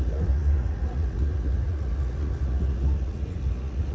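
Steady low rumble of a moving passenger train heard from inside the coach: wheels running on the rails and the car's running noise.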